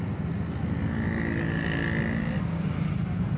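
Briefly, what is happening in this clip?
Motorcycles and scooters passing close by in a steady stream, their small engines running.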